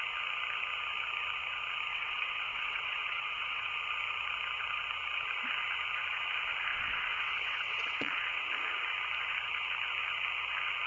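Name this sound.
room tone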